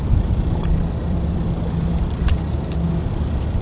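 Low, steady outdoor rumble, with a faint hum that comes in about a second in and fades before the end, and a couple of faint clicks.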